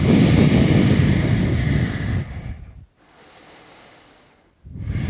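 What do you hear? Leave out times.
A man breathing deeply and audibly during a held yoga pose.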